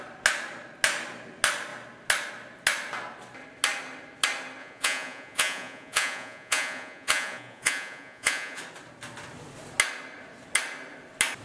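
Small hammer tapping a nail used as a punch into a thin metal tray, chasing lines into the design: sharp metallic taps at a steady pace a little under two a second, each with a short ring, a few lighter, less regular taps near the end.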